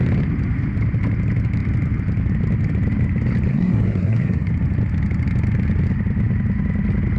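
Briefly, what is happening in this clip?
Motorcycle engine running on the move, with wind rushing over the microphone.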